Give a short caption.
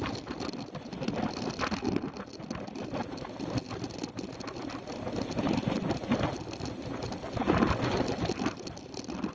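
Mountain bike riding over a rough dirt road, heard from a camera on the handlebars: a continuous rumble of tyres on dirt that swells and fades, with frequent short knocks and rattles from the bike over bumps.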